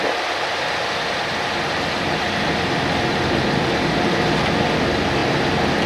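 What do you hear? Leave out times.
A steady low mechanical hum under an even hiss of outdoor noise.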